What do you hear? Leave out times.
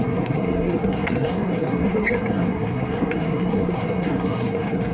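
Knife and fork cutting chicken and clinking against a ceramic plate every so often.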